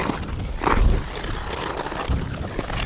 Olsztyn, Polska - Ice skating (2)
Ice skating with lavalier mics inside gloves. Zoom H4n.
Olsztyn, Poland, 3 February 2013, 17:50